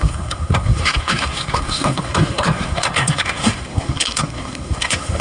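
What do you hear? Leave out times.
Irregular small clicks, taps and scrapes of hand work on a heat pump outdoor unit's terminal block and access panel: a screwdriver on the terminal screws and wires being handled, with rustling against the phone's microphone.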